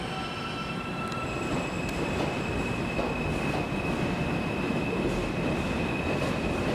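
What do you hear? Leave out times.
R160A subway train pulling out of the station.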